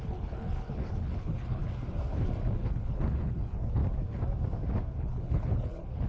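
Loud wind buffeting on the microphone of a camera carried along on a moving fixed-gear bicycle, heaviest in the low end and steady throughout.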